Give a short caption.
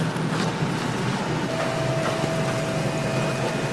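Hot oil sizzling steadily as battered Korean fish cakes deep-fry in a stainless steel fryer tray, with the light clink of metal tongs.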